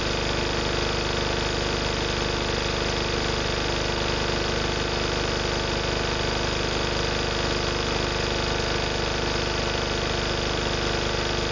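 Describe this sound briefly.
1994 Lister Petter AD1 single-cylinder air-cooled diesel generator set running steadily at its governed 3000 rpm.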